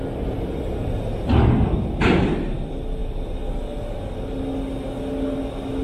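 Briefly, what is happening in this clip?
Steady low rumble of a moored ferry's machinery and a forklift driving onto the ship's steel vehicle ramp.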